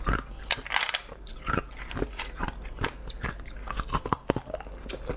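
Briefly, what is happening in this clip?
Close-miked biting and chewing of a translucent green boot-shaped treat.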